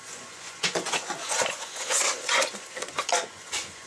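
A cardboard mailer box being opened by hand: irregular rustling and scraping of the flaps, with two sharper knocks in the second half.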